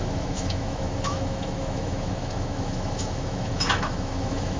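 Steady low hum of kitchen ventilation and equipment, with a few short clinks and clatters from the cooks working at the grill line, the loudest near the end.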